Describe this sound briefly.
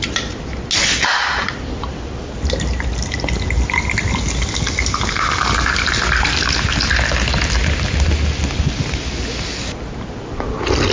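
A sharp click.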